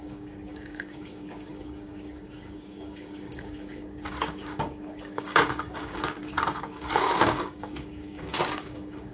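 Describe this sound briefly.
Clear plastic blister trays and small diecast cars being handled and set down on a table.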